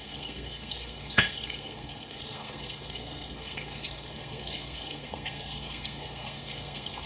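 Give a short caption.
Steady sizzling of fries and fish frying in oil in a pan.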